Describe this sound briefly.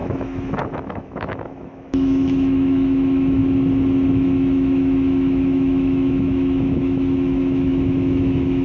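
Steady drone of ship engines and machinery holding two constant low tones.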